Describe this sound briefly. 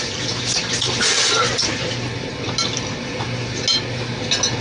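Metal cutlery clinking and scraping on plates during a meal: scattered sharp clinks.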